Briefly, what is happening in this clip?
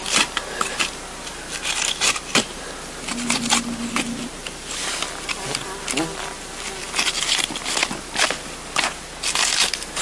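Knife cutting and scraping meat off an elk's ribs and neck: irregular soft clicks and scrapes of the blade against bone and flesh, with tearing of meat.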